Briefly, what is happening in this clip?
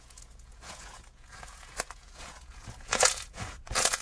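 Hands squishing and pressing a foam-bead slime (floam), making crackling and bubble pops as trapped air bursts and the beads crunch. The pops come in irregular clusters of quick bursts, with quieter crackle between.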